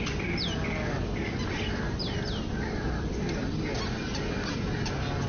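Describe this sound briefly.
Birds calling.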